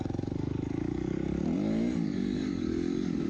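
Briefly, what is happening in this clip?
Honda CRF250R's four-stroke single-cylinder engine revving hard while pulling wheelies on the road, its pitch climbing and dropping again and again as the throttle is worked and gears change.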